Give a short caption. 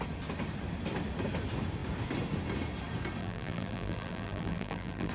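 Freight train cars (tank cars, covered hoppers and boxcars) rolling past close by, their steel wheels clacking over the rail joints in a loud, steady rumble.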